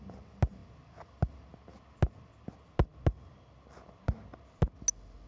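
A series of sharp, short clicks, about nine, coming at uneven intervals over a faint low background hum.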